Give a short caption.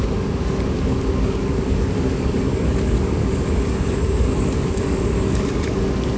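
Steady low rumble of a ferry's diesel engines, with a few constant hum tones over it.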